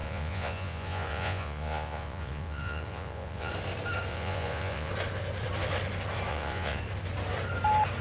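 Loaded covered hopper cars of a potash train rolling past with a steady low rumble, wheel-on-rail clicks and short wheel squeals now and then. Two brief high tones near the end are the loudest sounds.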